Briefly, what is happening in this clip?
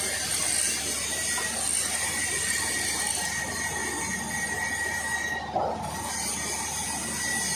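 Stick (SMAW) arc welding of stainless steel pipe with a 316 stainless electrode.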